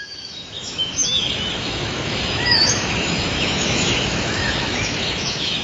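Birds chirping repeatedly over a steady hiss of outdoor ambience, fading in over the first couple of seconds.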